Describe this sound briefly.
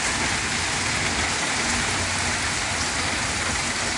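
Steady rain falling, an even hiss of drops.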